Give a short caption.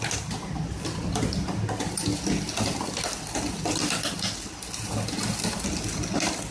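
A spoon spreading a thick corn topping across a bread slice: soft scraping with scattered light clicks, over a low steady hum.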